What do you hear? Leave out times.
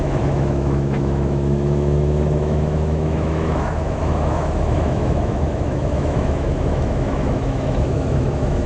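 Four-cylinder sport motorcycle engine running steadily under way.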